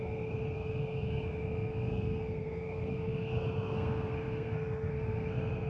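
Wind and road noise on a KTM Duke 200 coasting downhill with its engine dead: a steady rushing rumble with a constant droning hum over it.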